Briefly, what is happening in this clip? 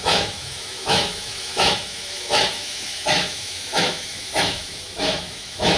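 Steam locomotive pulling away.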